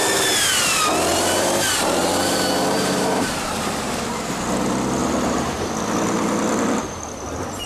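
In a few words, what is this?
truck engine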